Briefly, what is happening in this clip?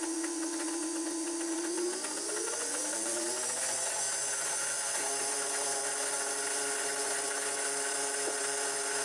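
Whine of the two small electric motors and gear drive of a model locomotive under provisional power, with the motors being gently shifted by hand to find their best position.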